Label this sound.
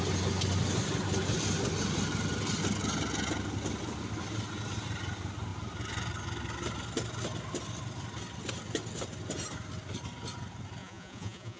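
train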